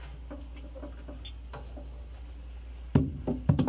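Flat-blade screwdriver turning a refrigerator's defrost timer inside the control box, over a steady low hum: a few faint scrapes, then from about three seconds in a quick run of sharp clicks and knocks as the timer is advanced. Advancing the timer takes it out of the defrost setting, so the compressor and fan can start.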